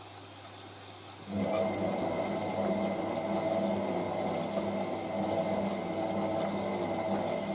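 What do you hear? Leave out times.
Hotpoint 9530W front-loading washing machine tumbling its wash load.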